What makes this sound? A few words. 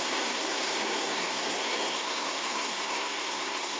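electric motor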